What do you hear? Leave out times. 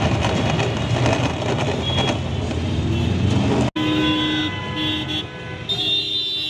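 Motor-driven juice blender running with a jar of mango juice on it, a dense steady whir.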